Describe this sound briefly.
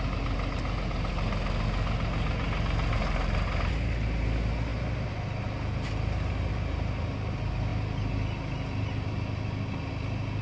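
Diesel engines running steadily: a JCB 3DX backhoe loader and a Mahindra Shaktimaan tractor's three-cylinder diesel.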